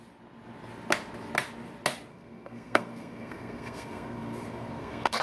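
Plastic clips of an Asus TP500L laptop's bottom cover snapping into place as the cover is pressed down. About seven sharp clicks come at uneven intervals, two of them close together near the end.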